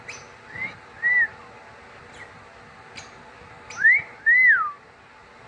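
Blue-and-gold macaw whistling a two-note phrase, a rising note then a rising-and-falling one, twice: softly about half a second in and louder about three and a half seconds in, with short clicks in between.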